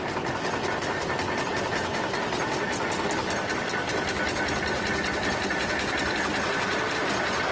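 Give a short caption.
Machinery running with a rapid, even clatter.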